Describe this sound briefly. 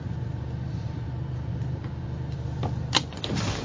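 Motorboat engine running at low speed during a docking manoeuvre, a steady low hum.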